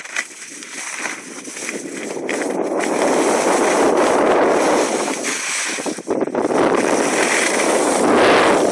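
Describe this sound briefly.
Wind rushing over a phone's microphone and skis hissing and scraping over packed snow while skiing downhill. It comes in several loud surges with quieter stretches between.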